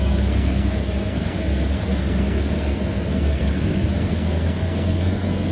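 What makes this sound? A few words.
river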